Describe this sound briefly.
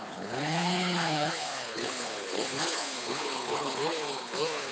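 Chainsaw carving into a block of wood, its engine revving up and dropping back over and over as the chain bites and eases off.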